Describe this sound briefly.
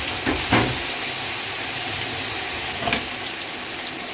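Chopped spring onion and onion sizzling steadily as they fry in oil in an aluminium pot, the hiss easing slightly over time. A stirring spoon knocks lightly against the pot a few times.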